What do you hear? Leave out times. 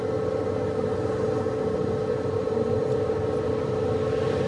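A steady machine drone holding one constant pitch throughout.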